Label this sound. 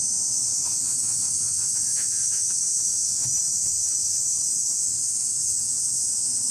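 cicadas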